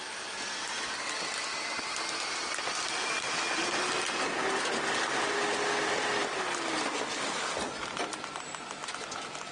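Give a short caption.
DaDee Scorpion full-eject automated side-loader garbage truck dumping a cart into its hopper.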